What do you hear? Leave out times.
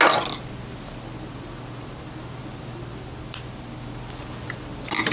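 Small scissors snipping sewing thread: a few sharp metallic snips and clicks with some handling rustle.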